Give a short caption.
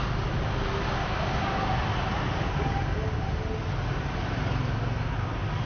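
Steady low rumble of a vehicle driving along a city street, with road and traffic noise around it.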